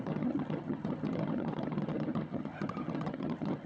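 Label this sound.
fireworks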